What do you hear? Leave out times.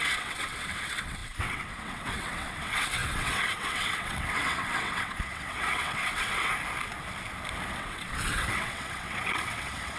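Snowboard sliding and scraping over packed snow on a downhill run, with wind buffeting a helmet-mounted camera's microphone. The hiss rises and falls in loudness.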